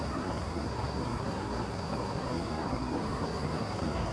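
Crickets chirring faintly and steadily, one unbroken high trill over a low background hiss.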